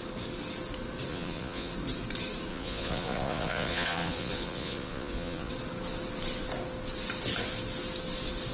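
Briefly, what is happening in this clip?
Aerosol spray paint cans hissing in many short bursts as paint is misted onto a truck fender, over a steady hum.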